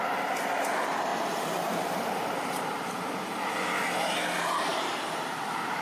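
Distant engine drone, a steady rumble that swells and eases slowly over a few seconds.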